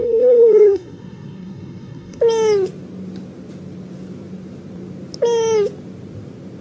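Tabby cat meowing three times, about three seconds apart: a longer meow about half a second in, then two short ones, each sliding down in pitch.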